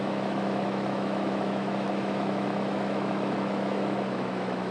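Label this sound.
motorboat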